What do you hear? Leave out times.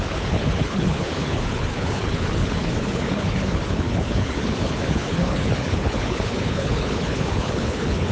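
Floodwater rushing out of a dam's spillway with all its gates open, a steady, loud rush of churning white water: a full reservoir releasing a heavy flood discharge.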